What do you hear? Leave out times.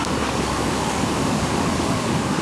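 Steady rushing outdoor noise.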